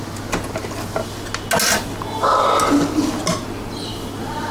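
Handling noises of a circuit board and a small heatsinked MOSFET on a workbench: scattered light clicks and clinks, two short rustling bursts in the middle, and one sharp click about three and a half seconds in. A steady low hum runs underneath.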